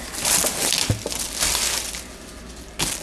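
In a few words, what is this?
plastic wrap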